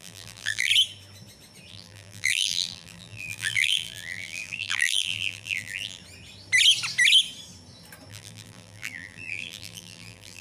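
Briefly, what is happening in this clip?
Grosbeak starling (jalak rio-rio) calling.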